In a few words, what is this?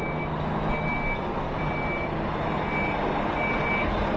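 reversing alarm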